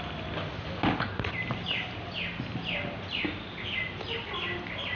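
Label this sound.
bird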